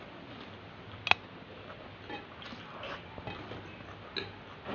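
Close-up chewing and wet mouth noises of a person eating rice and curry, with a few sharp clicks; the loudest click comes about a second in, and the mouth noise grows louder near the end.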